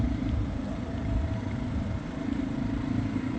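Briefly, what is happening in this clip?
Motor vehicle noise: a steady low rumble.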